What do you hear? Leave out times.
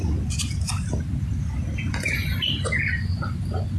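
Steady low wind rumble on the microphone.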